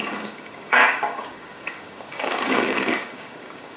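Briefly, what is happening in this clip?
A sip of whisky being worked around the mouth.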